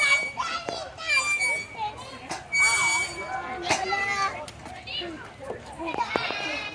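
Children playing and calling out in a playground, high young voices overlapping, with a couple of sharp knocks around the middle.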